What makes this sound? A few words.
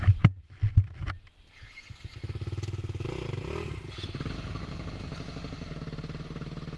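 dirt bike engine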